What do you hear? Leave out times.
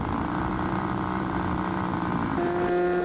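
Small fuel-burning model-aircraft engine running, its pitch rising and falling as the revs go up and down.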